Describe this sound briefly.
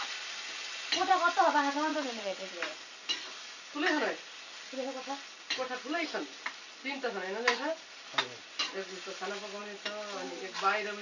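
Mutton sizzling as it fries in a wok.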